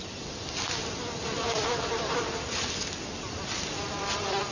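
Flies buzzing: a quiet, steady drone with a faintly wavering pitch.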